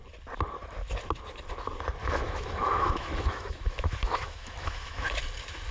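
Wind noise on the microphone and water against an outrigger boat's hull, with scattered short knocks and rubbing as a fisherman hauls in a nylon handline by hand.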